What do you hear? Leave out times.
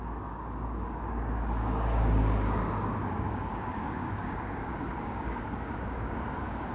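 Road traffic noise.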